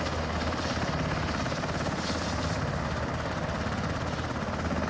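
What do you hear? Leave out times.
U.S. Army UH-60 Black Hawk helicopters, with twin turboshaft engines, running on the ground.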